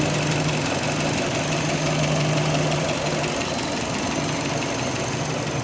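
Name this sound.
car engine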